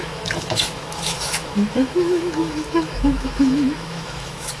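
A woman humming a tune softly to herself. A few short clicks of food and skewers being handled come about half a second in.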